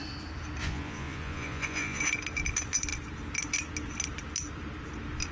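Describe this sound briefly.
Light metallic clinks and taps from short pieces of aluminum tube being handled and knocked together.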